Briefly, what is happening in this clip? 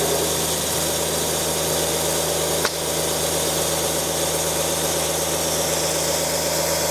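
Small electric water pump of a model fire engine running steadily while a jet of water sprays from its nozzle.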